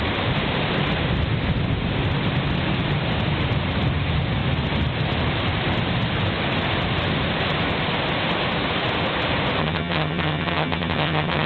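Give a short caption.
Heavy rain pouring down steadily.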